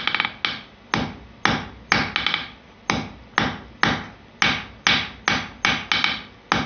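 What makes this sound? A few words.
hammer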